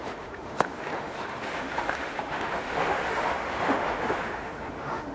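Feet wading and splashing through shallow lake water at the shoreline, building up and loudest in the middle, after a single sharp click less than a second in.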